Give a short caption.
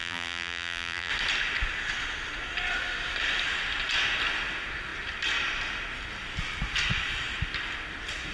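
Ice hockey play in a rink: a steady hiss of skate blades scraping across the ice, broken several times by sharp clacks of sticks and puck.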